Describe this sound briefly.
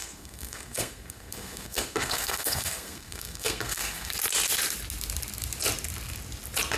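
Clear slime packed with floam beads and glitter being stretched, squeezed and kneaded by hand, giving irregular bursts of wet crackling and popping as the beads and air pockets are pressed.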